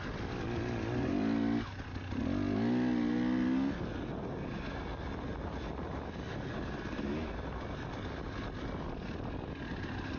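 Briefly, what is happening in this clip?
Husqvarna dirt bike engine heard from on board, revving up in repeated surges and dropping back between them as the throttle is worked, over steady engine and wind noise.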